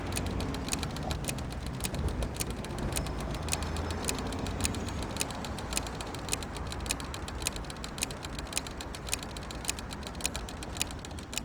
Nové sady, Brno-Brno-střed, Česko - Traffic lights
Recorded on Zoom H4n + Rode NTG, 26.10.2015.